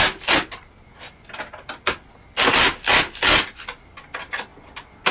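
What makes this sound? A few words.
impact driver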